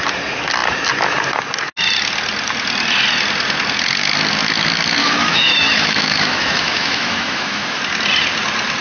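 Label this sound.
steam locomotive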